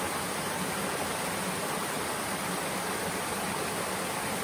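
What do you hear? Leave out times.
Shallow creek water rippling over flat rock ledges.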